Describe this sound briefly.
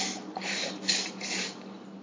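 A man breathing hard with sharp gasps and huffs from the burn of extremely spicy Korean fire noodles.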